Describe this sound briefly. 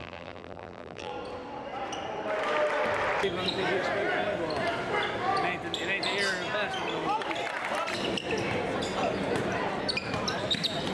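Live game sound in a large gym: a basketball being dribbled and bouncing on the court, over spectators' voices and shouting.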